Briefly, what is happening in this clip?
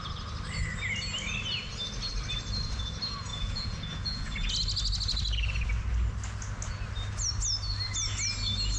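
Songbirds singing: runs of quick, high, falling whistles and rows of short, evenly spaced notes, over a steady low rumble.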